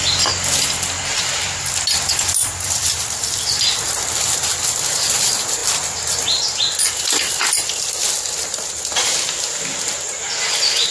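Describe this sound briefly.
Metal parts of a Toyota Premio's air-conditioning compressor clinking and knocking as it is dismantled by hand, with scattered sharp clicks.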